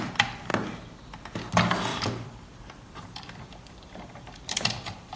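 A small screwdriver clicking and scraping in a screw on a hard plastic Buzz Lightyear figure as the toy is handled: a cluster of light clicks and a short scrape in the first two seconds, a quiet gap, then a few more clicks near the end.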